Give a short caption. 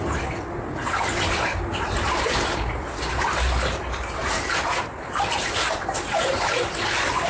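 Water sloshing and dripping in a plastic bucket as a mop is dunked and wrung out, in a run of irregular splashes.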